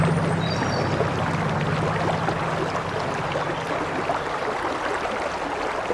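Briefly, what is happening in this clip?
Shallow mountain stream rippling and splashing over rocks, a steady rush of water, with a few short high bird chirps scattered through.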